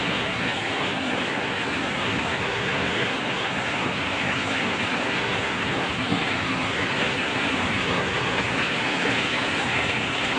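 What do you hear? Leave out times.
Heavy rain mixed with hail falling steadily on wet paved ground, a dense, even hiss.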